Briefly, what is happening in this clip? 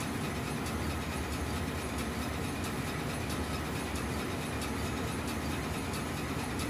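Large diesel engine running loudly and steadily at constant speed, an even machinery drone with no change in speed.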